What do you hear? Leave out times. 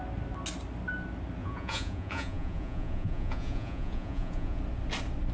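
Kitchen knife cutting a peeled root vegetable on a wooden cutting board: about six separate sharp knocks and clatters, some as slices are dropped into a plastic container.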